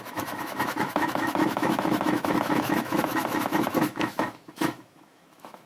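Tissue rubbed back and forth over oil pastel on paper, blending the colours: a quick run of dry, scratchy rubbing strokes that dies away about four to five seconds in.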